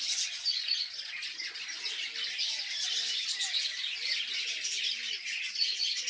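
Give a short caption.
A flock of caged budgerigars chattering and chirping continuously in a dense, high twittering, with lower rising-and-falling bird calls mixed in.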